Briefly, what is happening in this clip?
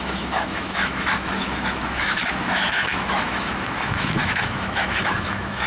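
French bulldog panting in short, irregular breaths while jumping and playing.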